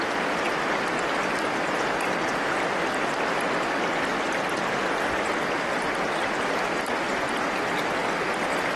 Soundscapes > Nature
River Flowing Over Rocks 2
River flowing over rocks with a trickling water sound in the background. Recorded with a ZOOM H6 and a Sennheiser MKE 600 Shotgun Microphone. Go Create!!!
nature, water, River, waterfall, rapids